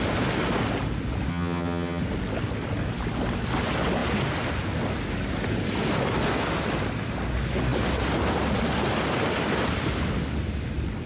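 Ocean surf: waves washing in and drawing back, rising and falling in about four slow swells.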